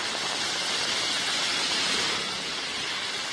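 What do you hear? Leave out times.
A steady, even hiss with no clear pitch.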